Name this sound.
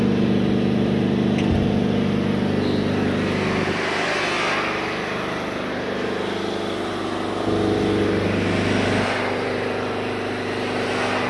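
fire truck engine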